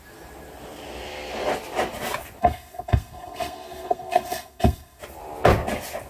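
Hands mixing and kneading dough in a plastic bowl: irregular scraping and squishing, with several sharp knocks, the loudest near the end.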